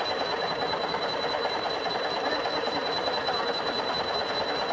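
Steady hiss with a thin, constant high-pitched whine and no distinct events.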